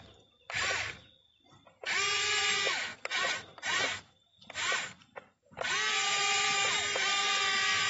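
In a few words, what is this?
electric motor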